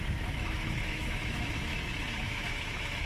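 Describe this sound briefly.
Wind buffeting the phone's microphone, an irregular low rumble across an open grassy plain.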